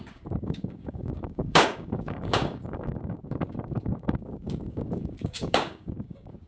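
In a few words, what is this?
handgun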